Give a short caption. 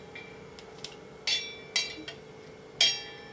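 Flat metal spatula tapping and scraping on an iron tawa as garlic cloves are turned over during roasting. There are about a dozen sharp, ringing metallic taps at irregular intervals over a faint steady hum.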